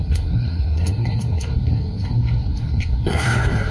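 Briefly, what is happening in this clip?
Steady low wind rumble on the microphone, with light scattered clicks and scrapes of a hand working at the plastic wiring plugs of a neutral safety switch.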